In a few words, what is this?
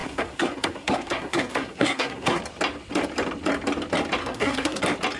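hammer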